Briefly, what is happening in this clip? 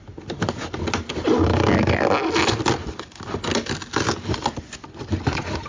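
Cardboard packaging being torn open by hand along a perforated edge and handled: irregular scraping, tearing and tapping of card.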